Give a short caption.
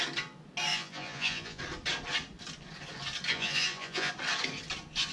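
Metal spatula scraping back and forth across the steel top of a Blackstone griddle in quick repeated strokes, spreading oil.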